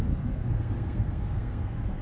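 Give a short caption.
A car driving slowly along a city street, heard from the car itself: a low rumble of engine and tyres.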